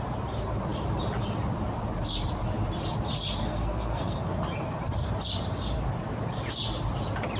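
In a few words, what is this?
songbird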